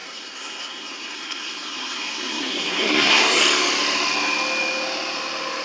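A passing motor vehicle's engine, swelling to its loudest about three seconds in and then fading away.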